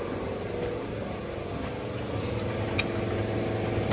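Engine running steadily, with a few light clicks and a sharper knock near the end.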